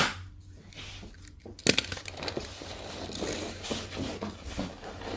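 Rustling and crackling close against the microphone, with a sharp click just after the start and a denser run of scraping and small clicks from about one and a half seconds in.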